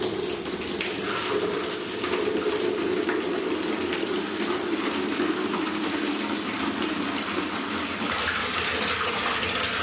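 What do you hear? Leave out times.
Water running from a wall tap into a plastic basin, a steady stream splashing into the water as the basin fills; it starts suddenly as the tap is opened.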